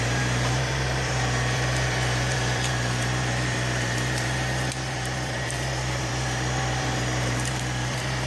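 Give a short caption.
LS MT125 compact tractor's small three-cylinder diesel engine running steadily under load while the front-loader grapple lifts a bundle of brush and the tractor drives off with it.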